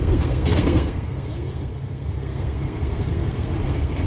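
Steady low rumble of a moving bus's engine and tyres, heard from inside the passenger saloon, with a brief louder burst of noise a little before a second in.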